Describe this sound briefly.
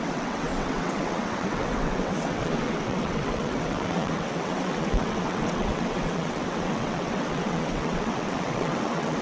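Steady rush of a small creek's water flowing over riffles and rocks.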